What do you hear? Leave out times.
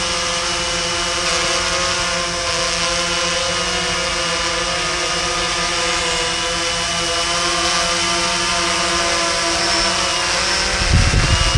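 DJI Phantom 2 quadcopter hovering.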